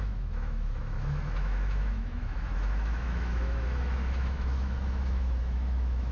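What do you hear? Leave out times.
City bus engine and road noise heard from inside the bus.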